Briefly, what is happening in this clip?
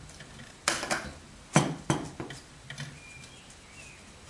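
Metal parts of a JD-4 oil diffusion pump clinking and clattering as it is handled and taken apart by hand: scattered sharp clinks.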